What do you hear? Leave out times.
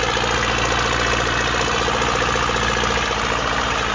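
Belarus tractor's four-cylinder diesel engine running steadily at low speed as the tractor works through mud.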